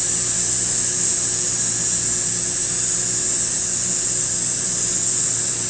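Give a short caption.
A long, steady voiceless "s" hissed evenly on one breath by a voice teacher: a breath-support exercise in which the sound is kept the same from start to finish by pressing with the abdominal muscles while the chest stays still.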